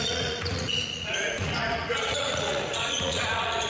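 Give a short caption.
Basketball bouncing and thudding on a wooden sports-hall floor at irregular intervals during play, with players' voices calling out, all echoing in the large hall.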